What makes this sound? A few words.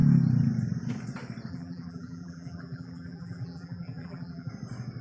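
engine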